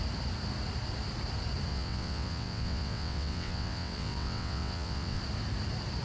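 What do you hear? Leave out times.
Steady high-pitched drone of insects, with an even low rumble underneath.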